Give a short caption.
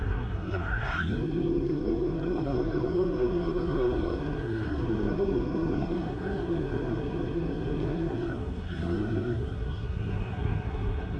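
Radio-controlled airplane's motor and propeller whining in flight, heard from a camera on the plane.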